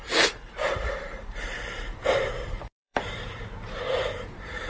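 A man breathing hard and fast close to the microphone: a sharp gasp about half a second in, then quick noisy breaths at roughly two a second. The sound drops out completely for a split second near the middle.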